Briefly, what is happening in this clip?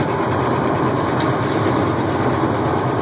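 A truck driving, heard from inside the cab: steady engine and road noise with a continuous mechanical rattle, the unexplained noise the owner is trying to track down.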